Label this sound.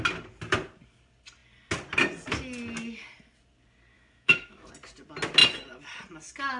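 humming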